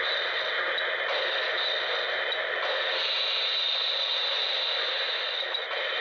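Model steam locomotive's sound system giving off a loud, steady steam hiss while the engine stands still.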